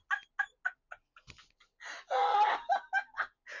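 A man laughing hard: a quick run of short "ha-ha" bursts, about four or five a second, then after a brief pause one longer, louder burst of laughter, followed by a few more short bursts.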